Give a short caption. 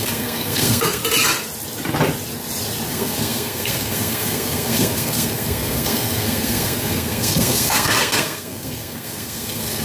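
Dishes being washed by hand at a stainless-steel sink: tap water runs steadily while bowls and plates are rinsed and clink against each other and the sink. There are several louder clatters of dishes.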